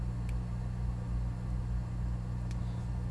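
Steady low electrical hum from the repair bench, with two faint clicks, one about half a second in and one near the end, as small test clips are handled.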